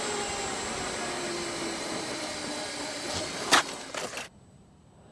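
Wind and road noise while riding a Gotway Monster Pro electric unicycle, with a faint motor whine slowly falling in pitch. About three and a half seconds in comes a sharp, loud crash and a few clattering knocks as the underinflated tyre wobbles in a turn and the unicycle goes down, after which the riding noise stops.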